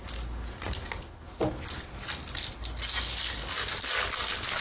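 Trading cards handled and flicked through by hand, then a foil card-pack wrapper torn open with a crinkling rip. The ripping is loudest in the last two seconds.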